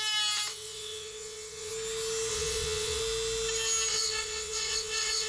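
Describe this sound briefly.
A micro rotary tool with a cutting disc whines steadily while cutting a slot into a fan blade's hub. In several short bouts the disc bites into the part, adding a grinding rasp, and the motor's pitch dips briefly under the load.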